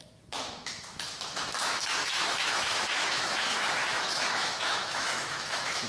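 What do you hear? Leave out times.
Congregation applauding.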